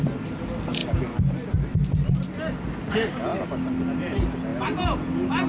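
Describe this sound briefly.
Voices calling out on and around a football pitch during play, fainter than a close commentator, with a few short low thumps early on.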